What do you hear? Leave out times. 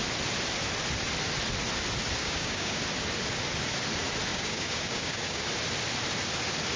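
Steady, even hiss of heavy hurricane rain driven by wind.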